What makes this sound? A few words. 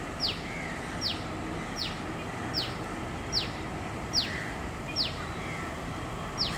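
bird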